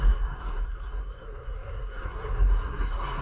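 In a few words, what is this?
wind noise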